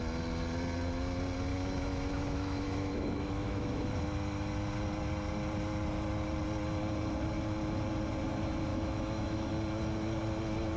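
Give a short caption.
Small motorized-bicycle engine running under load, its pitch climbing slowly and steadily as the bike gains speed, over a rough rumbling noise.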